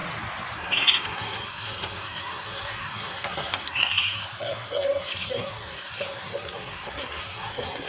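Young Muscovy ducklings making soft, repeated short peeps and chirps, with a few higher chirps, over a steady faint outdoor hiss.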